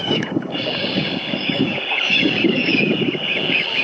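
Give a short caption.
Common eider duckling peeping.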